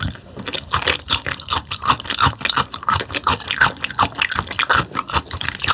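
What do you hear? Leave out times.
Close-miked chewing of thin, bone-in slices of raw damselfish and lettuce: a dense run of quick crunching and crackling clicks as the tough fish bones are bitten through.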